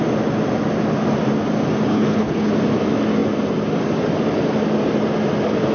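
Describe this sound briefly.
Semi truck's diesel engine idling close by, a loud, steady rumble.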